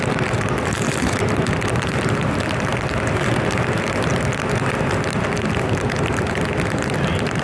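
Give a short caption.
Steady rain.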